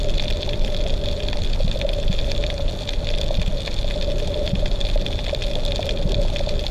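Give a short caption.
Underwater ambience picked up through a GoPro camera's waterproof housing: a steady hiss with a constant hum, dotted with many faint crackling clicks.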